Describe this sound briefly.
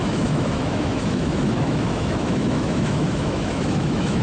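Freight train of autorack cars rolling past: a steady rumble of steel wheels on rail, with wheels clacking over rail joints.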